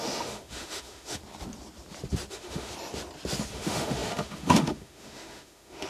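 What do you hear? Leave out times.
Molded truck floor carpet rustling and scraping as it is pressed down by hand and worked around the floor shifter levers, with a few knocks.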